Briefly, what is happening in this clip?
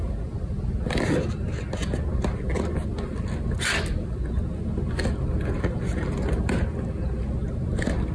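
An instant noodle bowl being handled and turned over in the hands: scattered short scrapes and rustles of fingers against the printed cup and its plastic lid.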